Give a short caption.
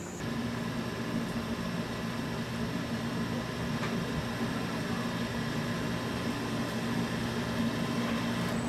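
Steady hum of electric machinery.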